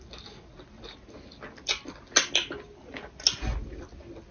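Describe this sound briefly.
Spoons clinking and scraping on plates in irregular short clicks while people eat, with chewing between the clicks.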